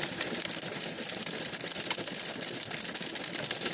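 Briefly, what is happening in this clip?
Small hail falling with rain, a dense, steady patter of countless tiny hits.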